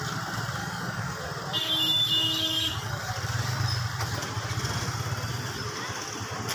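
Busy street traffic of motorcycles and scooters, engines running as a steady low rumble. A vehicle horn honks for about a second about one and a half seconds in, and a shorter, higher-pitched horn sounds near the end.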